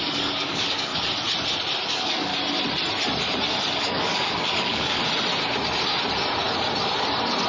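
Potato chip production line machinery running: an inclined mesh belt conveyor driven by an electric gear motor, giving a steady, dense rattling noise.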